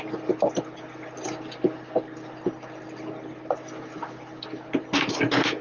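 Handling of a faux-leather sling bag and its strap hardware: scattered small metal clicks and rustles as the strap is clipped on, with a louder burst of rustling about four and a half seconds in.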